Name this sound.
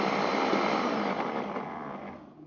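blender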